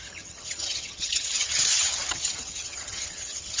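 Leaves rustling and stems snapping as sprigs are picked by hand from a leafy shrub, with a few short cracks, the sharpest about two seconds in.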